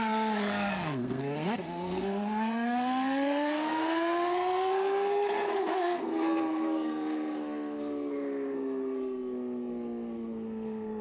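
Kawasaki Ninja ZX-10R's inline-four engine revving through its exhaust. The note dips and comes back up about half a second in, climbs steadily for several seconds, breaks briefly about five and a half seconds in, then falls slowly.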